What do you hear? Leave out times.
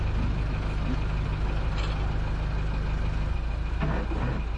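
Towboat's engine running steadily at low throttle, a constant low drone, as the tow gets under way.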